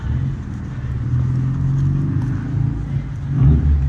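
Street ambience: a low rumble with dull thumps, the loudest about three and a half seconds in.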